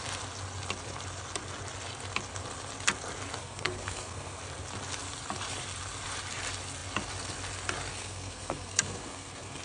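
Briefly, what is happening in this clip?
Noodles frying in a hot pan while being stirred and tossed, a steady sizzling hiss broken by scattered sharp clicks of the utensil against the pan.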